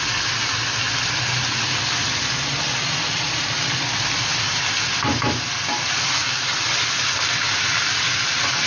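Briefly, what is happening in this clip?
Chicken pieces sizzling steadily in hot oil and curry paste in a non-stick wok while a wooden spatula stirs and scrapes them around the pan.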